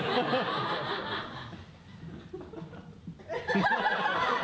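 Audience laughing. The laughter fades about two seconds in and swells again near the end.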